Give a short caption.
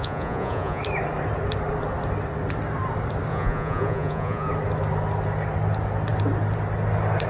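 Small campfire crackling, with scattered sharp pops.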